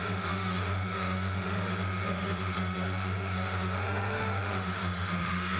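DJI Phantom quadcopter's motors and propellers running with a steady, even hum, close to the microphone.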